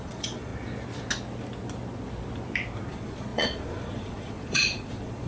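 A few sharp clicks and taps of metal spoons and chopsticks against stainless steel bowls while eating, over an otherwise quiet room; the loudest tap comes about four and a half seconds in.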